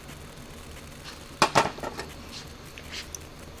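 Hand tools clinking on a rocker-arm valve adjuster: two sharp metallic clicks close together about halfway through, with a few lighter ticks around them. A wrench and screwdriver are setting the valve clearance, tightening the adjusting screw and lock nut a little.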